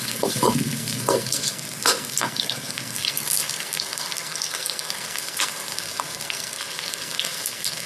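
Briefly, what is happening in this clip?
Giant river prawns frying in a wok, with a metal spatula scraping and clinking against the pan.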